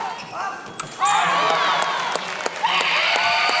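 Women shouting in high-pitched yells during a sabre fencing bout, one long shout in the middle and shorter ones before and after, over scattered sharp clicks and taps from blades and footwork on the piste.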